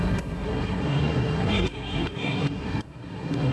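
Low, steady rumbling background noise with two abrupt drops in level, about two and three seconds in.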